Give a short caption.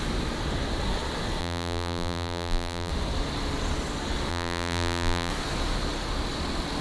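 Wind buffeting the microphone of a moving motorcycle, a steady low rumble with the bike's engine and road noise underneath.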